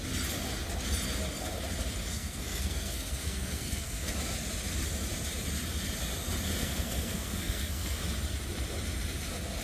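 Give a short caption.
Norfolk Southern manifest freight train's cars rolling steadily past: a continuous low rumble with repeated clicks of steel wheels over the rail joints.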